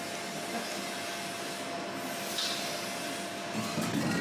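Injection moulding machine running with a steady hum and hiss while the mould is clamped shut. About four seconds in comes a loud, sudden mechanical noise as the machine starts to open the mould at the end of the cycle.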